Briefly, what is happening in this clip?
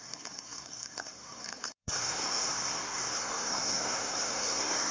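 Steady hiss of rain in a forest.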